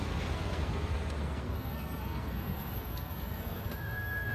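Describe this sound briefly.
Road traffic on a busy city street: a steady noise of cars going past.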